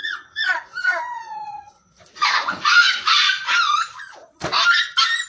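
A puppy crying in short high whimpers that slide down in pitch, then yelping loudly and harshly as it is grabbed and lifted, with more short yelps near the end.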